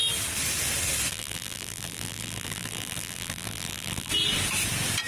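Egg halves and chopped vegetables sizzling in oil on a flat griddle (tawa): a steady hiss.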